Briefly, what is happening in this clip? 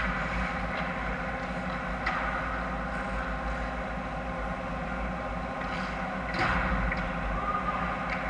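Ice hockey rink during play: a steady hum, with scattered sharp clacks of sticks and puck and skate scrapes.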